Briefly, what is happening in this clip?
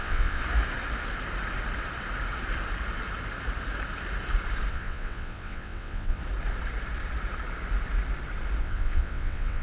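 Wind buffeting an action camera's microphone in uneven gusts, over a steady wash of small waves breaking on a rocky shore.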